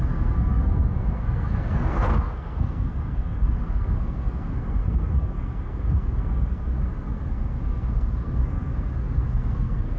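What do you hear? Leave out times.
A car driving along a paved road: a steady rumble of engine and tyre noise.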